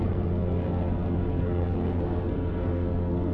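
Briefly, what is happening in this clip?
Yamaha R15 sport bikes' 155 cc single-cylinder engines running flat out at top speed.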